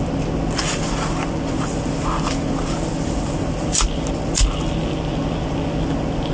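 A pocket lighter struck twice: two sharp clicks about half a second apart, a little past the middle, bringing up a flame. Otherwise a faint low room hum.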